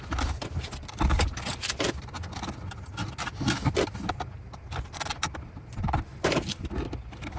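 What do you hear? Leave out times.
Handling noise from fire alarm cable being worked into a plastic ceiling electrical box: scattered clicks, taps and rustling of wires against the box, with a few louder knocks.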